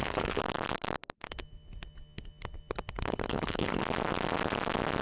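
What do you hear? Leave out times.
Wind rushing over the onboard camera's microphone on a HobbyKing Bixler model plane in flight: a loud, distorted noise in two long stretches.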